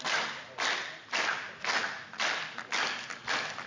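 Audience clapping together in a steady rhythm, about two claps a second.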